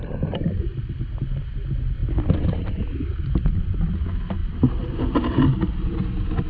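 Muffled low rumble of moving river water heard by a GoPro submerged in its waterproof housing, with scattered small knocks and clicks against the housing.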